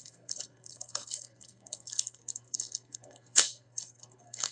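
Foil trading-card pack wrappers crinkling and tearing in the hands as packs are opened, a string of short crackly rustles with one sharper, louder crack about three and a half seconds in.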